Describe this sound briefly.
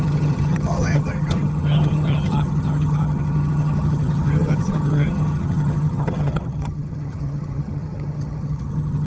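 Fishing boat's outboard motor running steadily at trolling speed, a low even hum.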